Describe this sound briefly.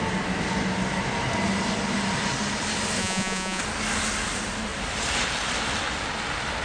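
Road traffic: cars passing on a wet road, a steady rush of tyre noise.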